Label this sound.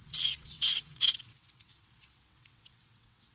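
ratchet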